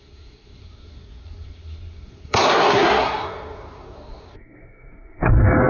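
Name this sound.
pistol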